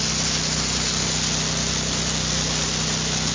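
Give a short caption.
Bleach roof-wash mix spraying from a gas roof pump's spray handle onto roof shingles, a steady hiss, over the steady hum of the pump's small gas engine.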